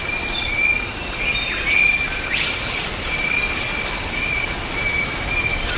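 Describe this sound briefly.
Forest ambience of birds chirping and calling: a steady, slightly pulsing high note runs throughout.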